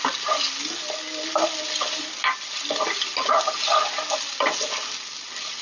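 Diced onion frying in oil in a nonstick pan, sizzling as a wooden spoon stirs and scrapes it, with the spoon knocking against the pan about once a second.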